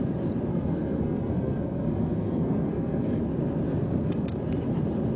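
Airbus A320 cabin noise during the climb after takeoff: the jet engines and airflow make a steady low roar. A few faint ticks come about three and a half to four and a half seconds in.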